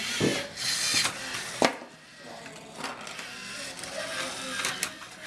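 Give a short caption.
LEGO Mindstorms robot's electric motors whining as it drives, the pitch shifting.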